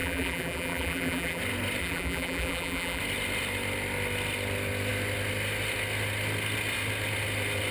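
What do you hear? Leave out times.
A small caged race car's engine running at racing speed, heard from on board.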